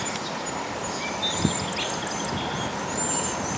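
Songbirds calling: short, high whistled notes and quick chirps, with a busy run of them past the middle, over a faint steady low rumble of outdoor background. A single soft tap about one and a half seconds in.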